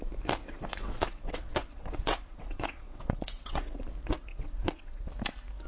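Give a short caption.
Close-up bites and chewing through the hard, crackly shell of a coated ice cream bar.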